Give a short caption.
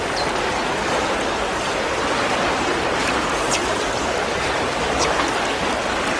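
Steady rushing of river water around a wading angler's legs.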